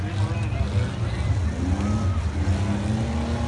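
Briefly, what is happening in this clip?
Several small four-cylinder and V6 demolition derby cars' engines running loud and steady, with rises in pitch as they rev. Crowd chatter is over them.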